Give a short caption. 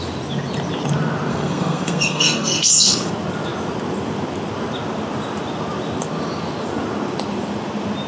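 Small birds chirping and singing over faint steady background noise.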